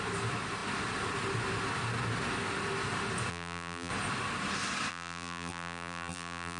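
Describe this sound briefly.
Five-station 5-gallon bottled-water filling machine running.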